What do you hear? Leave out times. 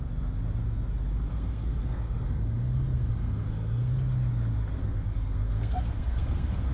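Off-road 4x4's engine running at low revs as it crawls over slickrock.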